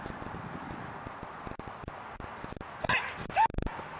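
A protection-trained dog barks loudly twice in quick succession about three seconds in, as it goes into bite work on the helper's sleeve.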